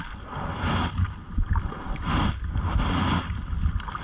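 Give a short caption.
Canoe paddle strokes in lake water, a repeated splash and swish of the blade, with wind rumbling on the microphone.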